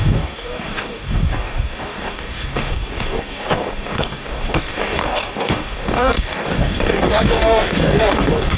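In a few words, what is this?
voices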